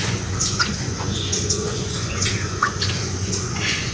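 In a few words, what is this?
water drip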